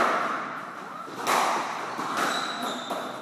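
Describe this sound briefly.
Squash rally: the ball is struck by the rackets and smacks the court walls, three sharp hits each ringing in the enclosed court.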